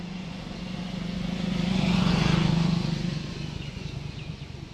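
A motor vehicle's engine passing by, growing louder to a peak about two seconds in and then fading.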